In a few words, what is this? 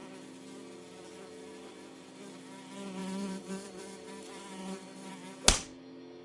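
fly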